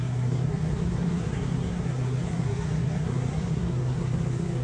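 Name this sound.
UTV engine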